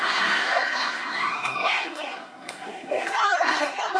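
Women's voices calling out and exclaiming over one another, with a few scattered handclaps.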